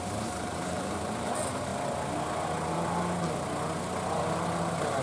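Off-road 4x4 vehicle engine running steadily at low speed.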